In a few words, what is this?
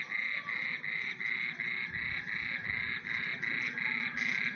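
frogs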